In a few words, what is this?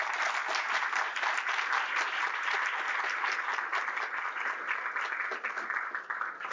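applause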